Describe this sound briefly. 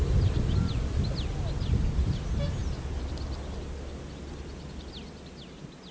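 Birds chirping, many short quick calls that fall in pitch, over a low rumble that fades away steadily.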